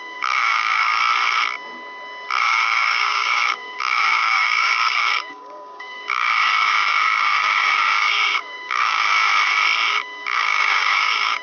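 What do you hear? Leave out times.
Proxxon mini lathe cutting steel rebar.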